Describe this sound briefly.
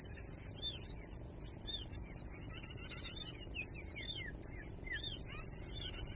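Bird-lure call recording played loudly through a speaker: a dense, unbroken stream of quick high-pitched chirps and twitters, a busy 'ribut' lure meant to draw male sogon birds to lime sticks.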